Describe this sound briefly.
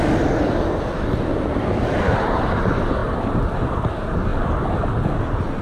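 Wind buffeting the microphone of a cyclist riding at road speed: a steady low rumble.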